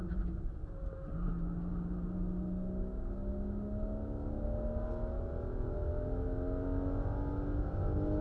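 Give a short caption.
Porsche Boxster's flat-six engine, heard from inside the cabin at racing speed.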